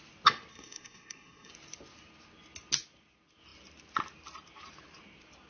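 Scattered small metal clicks and clinks as a brass lock cylinder and its key are handled, the sharpest click about three seconds in.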